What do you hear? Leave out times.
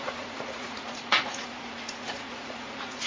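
Handling sounds of a leather-and-canvas bucket bag being turned and moved on a wooden workbench.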